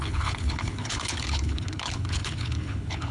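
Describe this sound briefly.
Corrugated plastic pipe handled by hand: irregular clicks, taps and scrapes of plastic.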